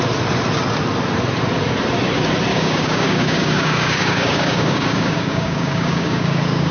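Steady outdoor background rumble and hiss, swelling briefly about three and a half seconds in.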